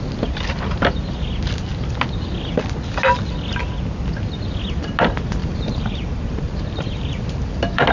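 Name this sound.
kitchen utensils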